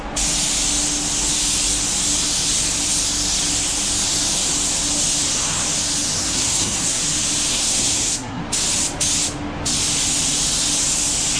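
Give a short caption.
Compressed-air hiss of a gravity-feed spray gun laying on acrylic primer wet-on-wet.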